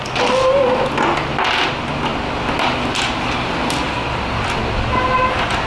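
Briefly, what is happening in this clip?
Small plastic building bricks clicking and rattling as hands rummage through a loose pile on a tabletop and press pieces together, in irregular sharp clicks.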